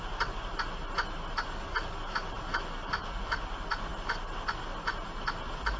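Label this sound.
turn signal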